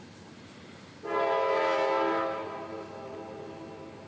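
A horn sounds once: a steady, chord-like blast that starts suddenly about a second in, is loudest for about a second, then fades away over the next second and a half.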